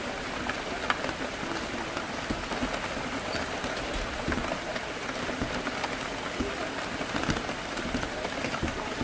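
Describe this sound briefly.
Steady rain falling on a window, with scattered drop ticks and a low murmur of indistinct background chatter.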